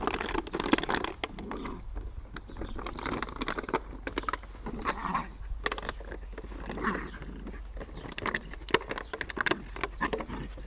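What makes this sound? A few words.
plastic bottle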